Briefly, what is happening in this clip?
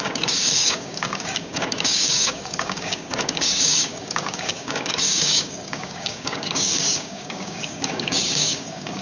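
Fully automatic single-head terminal crimping machine running its cycle, crimping insulated fork terminals onto red wire.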